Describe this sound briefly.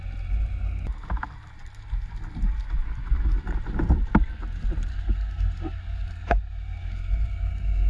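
Underwater sound picked up by a diver's camera as a freediver kicks along with long fins: a steady low rumble of water moving past the housing, with frequent sharp clicks and knocks.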